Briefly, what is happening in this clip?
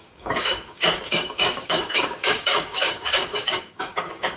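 Wire balloon whisk beating egg yolks in a small ceramic bowl.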